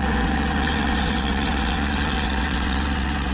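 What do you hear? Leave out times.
1986 Peterbilt 310 garbage truck's diesel engine running loud and close as the truck moves off on dirt.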